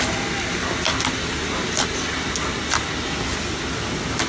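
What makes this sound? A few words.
slime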